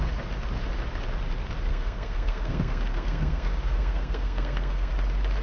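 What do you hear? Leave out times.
A car driving on a wet expressway in the rain: a steady hiss of rain and tyre spray over a deep, constant road rumble, with scattered low thumps.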